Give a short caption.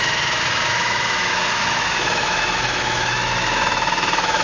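Corded electric drill running a 3¼-inch hole saw, cutting a hole through a fiberglass boat deck: a steady motor whine with grinding, its pitch wavering under load.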